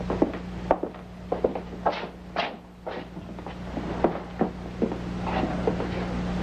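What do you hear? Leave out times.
Footsteps and scattered short knocks and squeaks on a hard floor, over a steady low hum.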